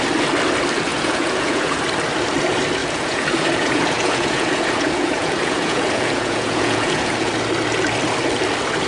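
Creek water running steadily, an even rushing noise with no distinct splashes.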